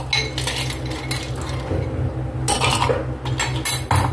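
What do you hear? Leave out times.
Ice cubes spooned into a glass wine glass, clinking several separate times against the glass and the metal spoon.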